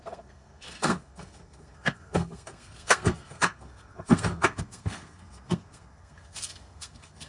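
Black plastic Apache 4800 hard case being shut and handled: about a dozen sharp knocks and clicks of lid, latches and plastic, spread over some five seconds and loudest near the middle.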